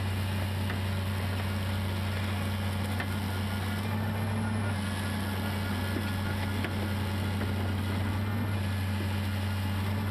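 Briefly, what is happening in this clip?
1995 Prentice CRX625 crawler grapple logger's diesel engine running steadily at idle, a constant low drone.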